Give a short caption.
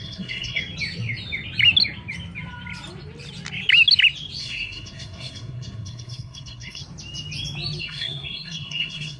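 Ashy tailorbird (sold as "prenjak kepala merah") calling in a cage.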